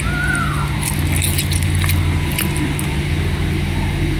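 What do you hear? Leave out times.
Light clicks and taps as halved kasturi limes are set into a stone mortar of sambal, over a steady low hum.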